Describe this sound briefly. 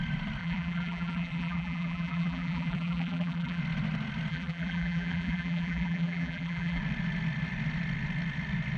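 Motorcycle engine running while riding a rough gravel track, the revs rising and falling from time to time.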